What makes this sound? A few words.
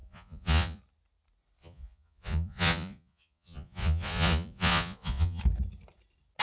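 power driver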